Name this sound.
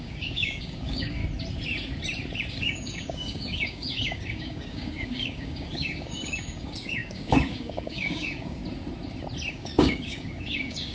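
water splashing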